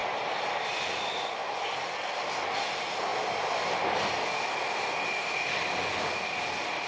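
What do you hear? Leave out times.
Bombardier T1 subway train running through a tunnel, heard from inside the car: a steady rumble of wheels on rail with a faint whine held over it.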